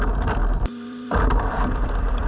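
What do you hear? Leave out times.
Onboard camera audio from an Arrma Limitless RC car running on asphalt: loud rushing wind and tyre noise.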